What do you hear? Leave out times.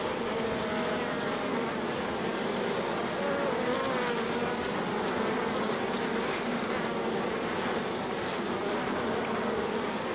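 Honeybee colony buzzing as a dense, steady hum while a bee-covered comb is lifted out of a wooden hive.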